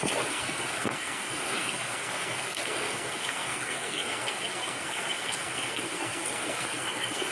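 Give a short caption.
Steady rush of falling water at a forest waterfall.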